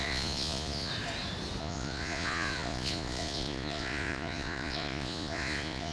Chittaranjan Colony, Kolkata, West Bengal, India - Early morning sounds from the roof of my flat, Kolkata
The mic is placed on the roof of my flat. You hear lots of birds, mostly, crows, cuckoos, doves, sparrows etc., distant train horns, ac hum, and occasional traffic. Summers are normally busy from early mornings.